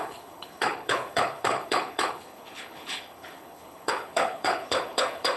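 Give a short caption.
Mallet striking a chisel to carve limestone.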